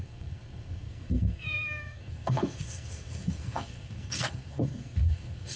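A domestic cat meows once, briefly, about two seconds in, amid a run of irregular thumps and clicks, the loudest of them about a second in and near the end.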